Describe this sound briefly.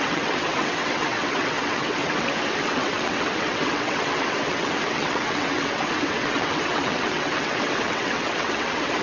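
Running water, like a stream, making a steady, even rush with no change in level.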